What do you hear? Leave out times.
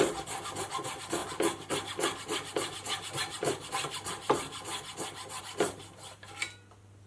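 Coping saw cutting a block of wood clamped in a vise.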